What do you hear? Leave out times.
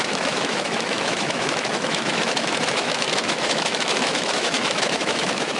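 Gyrocopter in flight: steady engine drone mixed with wind rushing over the microphone.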